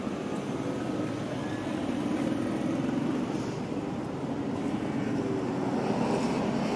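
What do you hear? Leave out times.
Road traffic on a busy city street: cars and a city bus driving past.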